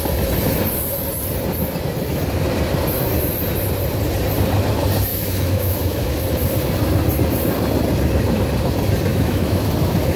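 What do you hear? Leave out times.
Freight train of tank cars rolling past at close range.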